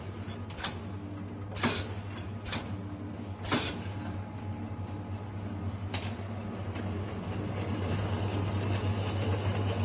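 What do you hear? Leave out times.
Automatic can sealing machine running.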